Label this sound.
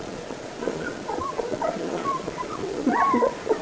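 puppies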